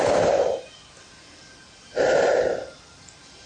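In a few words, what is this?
breathing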